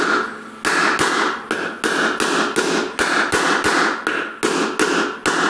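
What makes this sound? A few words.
hammer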